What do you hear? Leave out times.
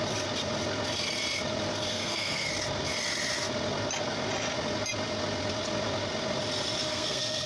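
Homemade wood lathe turning a wooden bowl blank while a long-handled hand tool cuts into its inside.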